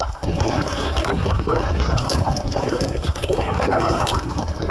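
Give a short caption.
Water lapping and sloshing against a canoe hull.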